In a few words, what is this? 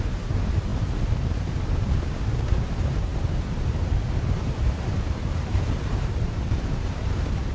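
background noise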